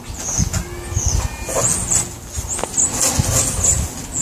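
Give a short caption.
Hens clucking softly in barrel nest boxes.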